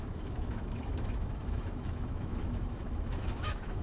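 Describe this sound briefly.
Inside a motorhome's cab while driving at road speed: a steady low engine and road rumble, with a few short rattles and clicks from the cab.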